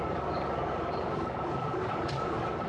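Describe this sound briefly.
A vehicle engine running steadily, with a constant high whine over it.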